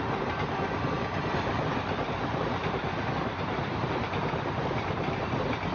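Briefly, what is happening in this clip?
Express train's passenger coaches passing at high speed.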